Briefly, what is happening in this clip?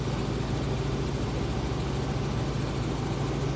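Helicopter engine and rotor noise heard from inside the cabin: a loud, steady drone with a strong low hum.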